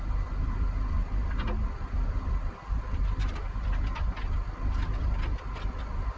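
Caterpillar 938G wheel loader's six-cylinder diesel engine running steadily at idle, heard from inside the cab, with a few light clicks and knocks about one and a half seconds in and again in the middle.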